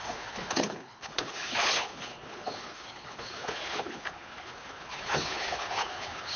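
Cardboard box and molded paper-pulp packaging being handled: several short scrapes, rustles and light knocks as the pulp insert is worked loose and lifted out of the box.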